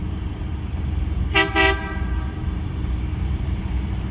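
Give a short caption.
Horn toots from a rail maintenance-of-way vehicle moving along the track through a grade crossing.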